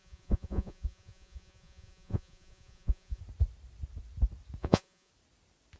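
Handling noise on a handheld camera's microphone: a low rumble with several irregular dull thumps, ending in a sharper click about five seconds in, where it cuts off abruptly.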